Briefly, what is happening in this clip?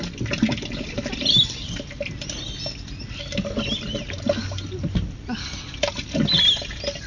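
Waste from a caravan cassette toilet being poured out into a dump point, a faint uneven sloshing and splashing of liquid, with birds chirping now and then.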